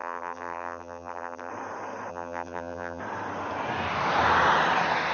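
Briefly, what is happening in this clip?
Wind over the camera microphone and fat tyres rolling on asphalt as an electric fat-tyre bike rides along a road.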